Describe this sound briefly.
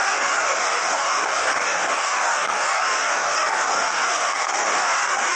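Shallow mountain stream rushing steadily over rocks close by, with scattered faint ticks.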